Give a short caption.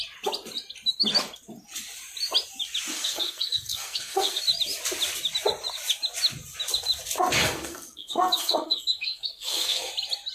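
Newly hatched chicks peeping constantly in short, high chirps.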